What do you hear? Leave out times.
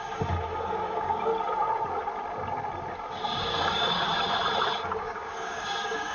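Underwater recording of a scuba diver breathing through a regulator.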